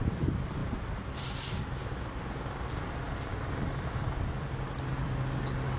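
A group of distant helicopters flying overhead, heard as a steady low rotor drone over the city's background noise.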